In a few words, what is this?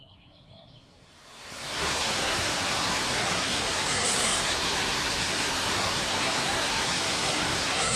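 nature sounds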